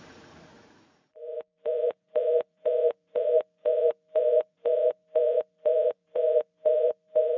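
Telephone fast busy (reorder) tone: a two-note tone beeping on and off about twice a second, the signal that a call cannot be put through. It starts about a second in, after faint room sound fades out.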